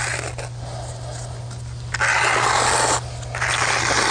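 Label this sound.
trowel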